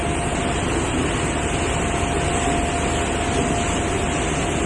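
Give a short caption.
Steady, even running noise of a moving vehicle, with a constant thin whine.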